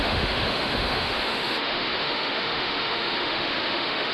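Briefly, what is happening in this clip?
Wind blowing across the camera's microphone.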